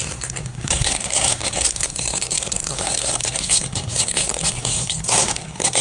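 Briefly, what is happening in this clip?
Plastic food packaging crinkling and crackling as it is handled and torn open, in irregular bursts with a few sharper crackles.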